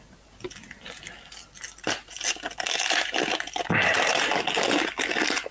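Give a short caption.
A 1998 Topps Chrome football foil pack wrapper being torn open and crinkled by hand. Most of it comes in two louder stretches of tearing and crackling.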